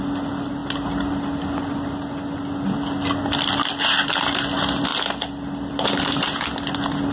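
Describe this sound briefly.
Pocky chocolate banana biscuit sticks being bitten and chewed.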